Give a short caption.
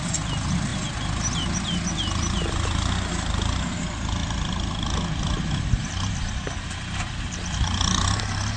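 Kubota tractor's diesel engine running steadily as it pulls a disc plough through dry ground.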